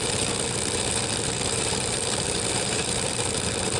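Mini vertical Stirling engine running steadily: the even, fast mechanical whir of its spinning flywheel, crank and displacer.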